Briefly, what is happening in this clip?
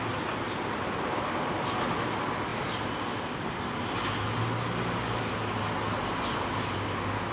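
Steady distant city noise with short bird chirps now and then.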